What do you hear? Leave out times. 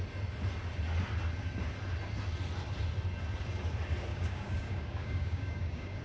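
CSX coal train's hopper cars rolling past close by: a steady, heavy low rumble of wheels on rail.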